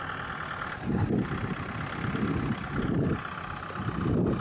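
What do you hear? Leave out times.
Kubota M6040SU tractor's diesel engine running under load as it pulls a loaded trailer through mud, with scattered knocks and clunks throughout.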